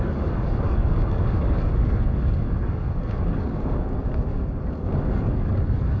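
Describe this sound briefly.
Wind rushing over the microphone and tyre noise from a Lectric XP electric bike rolling along a concrete path.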